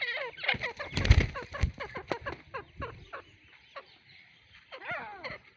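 Grey francolin calling in a rapid series of short notes, with a longer sweeping call about five seconds in. A few sharp knocks come about a second in.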